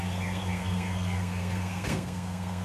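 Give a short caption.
1949 GMC pickup's engine idling steadily with an even low hum.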